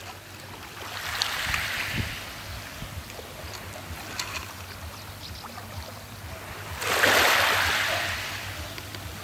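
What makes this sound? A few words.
waves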